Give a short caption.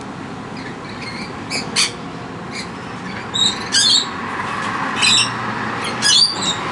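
Rainbow lorikeets screeching: many short, shrill, raspy calls in quick runs while the flock feeds.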